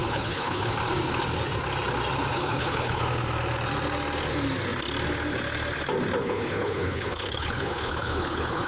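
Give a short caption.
Belarus 510 tractor's diesel engine running steadily while it works a front-end loader, scooping and lifting dung.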